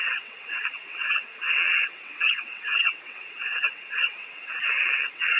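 Barn owls giving a rapid series of harsh hissing calls, about two a second, with a few sharp clicks among them. These are the hissing begging calls barn owls make when prey is brought to the nest.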